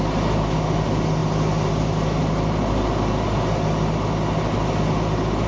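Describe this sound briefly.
Cessna 172M's four-cylinder Lycoming engine and propeller droning steadily in flight, heard inside the cabin with a haze of wind noise.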